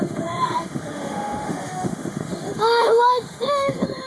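A young child's high-pitched voice, vocalising and talking indistinctly, loudest in a burst about three seconds in, over steady outdoor background noise.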